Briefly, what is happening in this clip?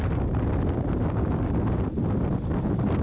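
Triumph motorcycle at road speed: engine running under wind rushing over the microphone.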